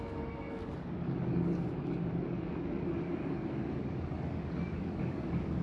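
A steady low mechanical drone that gets louder about half a second in, with a thin steady whine that stops at about the same moment.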